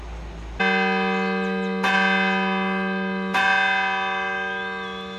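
Church tower bell ringing, struck three times a little over a second apart, each stroke ringing on and slowly fading.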